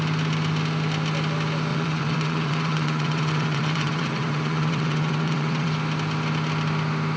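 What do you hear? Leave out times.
Boat engine running at a steady speed: a constant, even-pitched drone with a knocking edge that does not change.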